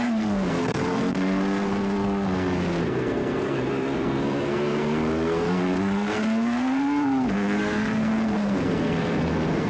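Small 50cc two-stroke motorcycle engine heard on board while riding, its pitch rising and falling with the throttle; a longer climb cuts off sharply about two-thirds of the way through. A steady rush of wind runs underneath.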